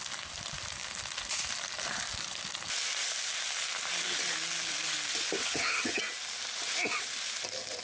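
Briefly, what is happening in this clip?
Onions, green chillies and spice paste sizzling in hot oil in a metal kadai, with a metal spatula scraping and clicking against the pan as it is stirred.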